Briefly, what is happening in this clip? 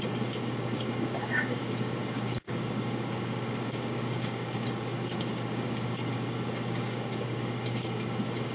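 Computer mouse buttons clicking, short sharp clicks at an uneven pace while drawing, over a faint steady low hum.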